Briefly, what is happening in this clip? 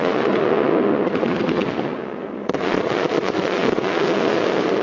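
Aerial fireworks display.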